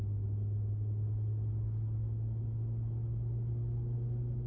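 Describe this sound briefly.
Mazda RX-8's twin-rotor engine and road noise heard from inside the cabin while driving.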